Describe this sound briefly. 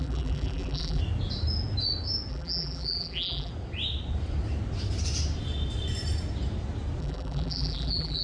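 A small bird singing in runs of quick, high chirps with a few downward-sliding notes, in two phrases.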